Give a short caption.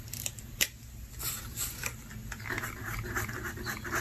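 Passion Planner highlighter markers being swatched and written with on planner paper.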